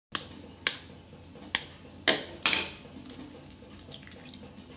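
Raw eggs being cracked on the rim of a stainless steel bowl: five sharp taps of shell on metal in the first three seconds, the last two the loudest with a short ring. Softer crackle of the shell being prised apart near the end.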